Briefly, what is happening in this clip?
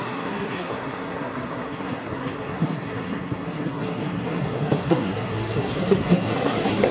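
Izuhakone Railway Sunzu Line electric train passing over a level crossing, its wheels clattering over the rail joints.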